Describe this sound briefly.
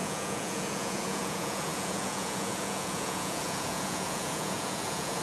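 CNC router running with its spindle and dust-extraction hose drawing air: a steady, dense machine noise with a few steady hums.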